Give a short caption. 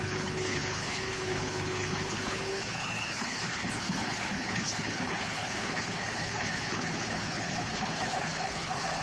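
Heavy diesel engines running steadily: a tipper dump truck's engine as it lowers its bed and pulls away, with a bulldozer's engine close by.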